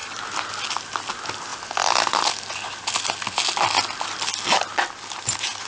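Hands handling a small zippered pouch stuffed with a plastic bag and other small items: rustling and crinkling, short zipper rasps as the zip is worked shut, and one sharp click about four and a half seconds in.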